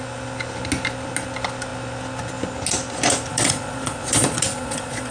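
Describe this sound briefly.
Scattered light clicks and taps of hands and a screwdriver working on a Sony TC-WE435 cassette deck's plastic transport mechanism while a rubber drive belt is fitted.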